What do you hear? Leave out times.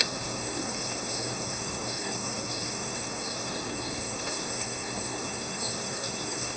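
Steady high-pitched chorus of insects in the forest, with a few isolated sharp clicks and snaps from bamboo strips being handled and split.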